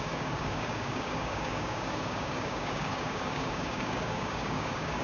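Heavy thunderstorm rain falling steadily, an even hiss without a break.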